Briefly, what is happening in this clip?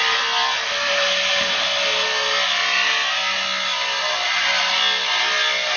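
Corded electric beard trimmer switching on suddenly and buzzing steadily as it cuts through a full beard.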